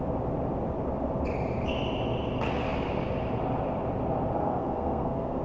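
Indoor badminton hall ambience: a steady low rumble with a faint hum. A brief high squeak comes about one and a half seconds in, followed just under a second later by a single sharp hit from the play on court.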